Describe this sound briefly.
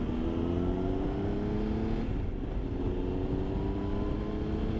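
Triumph Tiger Explorer 1200's three-cylinder engine accelerating through the gears, its pitch rising and dropping back at each upshift, over steady wind and road rumble.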